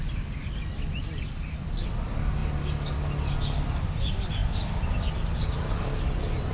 宜蘭運動公園, Yilan City - in the Park
in the Park, Traffic Sound, Birds
Sony PCM D50+ Soundman OKM II